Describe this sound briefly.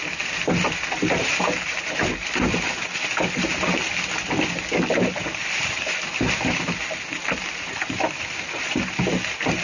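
Waves slapping against the hull of a small open fishing boat at sea.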